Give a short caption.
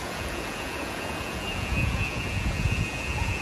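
Floodwater sloshing and splashing around a vehicle wading slowly through a flooded street, with wind buffeting the microphone.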